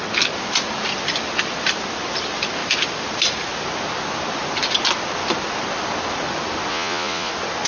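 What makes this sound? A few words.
air rifle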